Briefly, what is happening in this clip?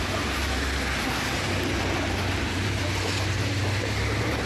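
Outdoor street ambience: a steady low rumble with an even hiss above it.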